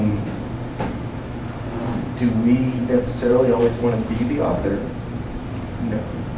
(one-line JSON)
{"title": "neoscenes: Neighborhood Public Radio talk", "date": "2007-05-01 21:52:00", "latitude": "37.34", "longitude": "-121.88", "altitude": "25", "timezone": "US/Pacific"}